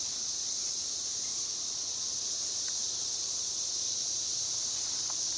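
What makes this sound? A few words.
cicada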